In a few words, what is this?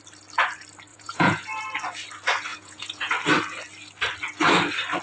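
cooking gravy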